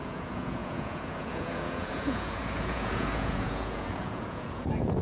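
Street ambience: road traffic with people chatting as a crowd walks past, and a low rumble swelling around the middle. A little over four and a half seconds in, it cuts suddenly to a louder outdoor background.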